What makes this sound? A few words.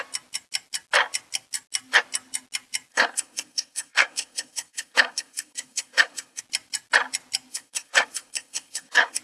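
timer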